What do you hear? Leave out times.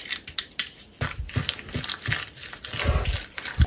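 A metal fork mashing and stirring cottage cheese and egg in a ceramic bowl: irregular scraping and clicking of the fork against the bowl.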